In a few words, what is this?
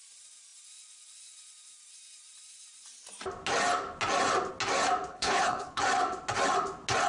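file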